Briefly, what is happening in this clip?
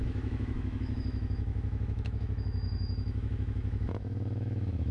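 Yamaha Tracer 7's 689 cc parallel-twin engine running through a GPR aftermarket exhaust, with a steady, even beat.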